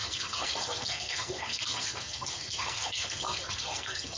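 Close-up eating sounds of fried catfish in sambal eaten by hand: wet, sticky finger and mouth smacks and small clicks, scattered irregularly.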